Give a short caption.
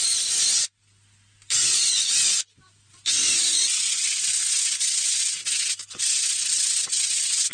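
Wood being rubbed and sanded by hand in repeated strokes. The sound comes in several short stretches that start and stop abruptly.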